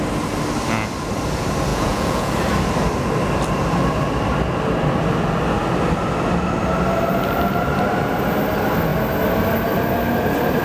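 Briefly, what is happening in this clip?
E259 series Narita Express electric train pulling away from the platform and accelerating past.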